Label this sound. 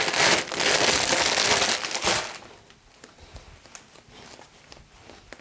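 plastic wrap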